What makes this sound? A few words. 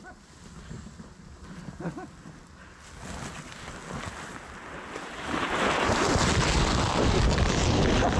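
sled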